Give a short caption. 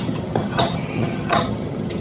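Kitchen scissors snipping the filled pizza crust edge on a wooden board: about ten light, sharp clicks at irregular intervals.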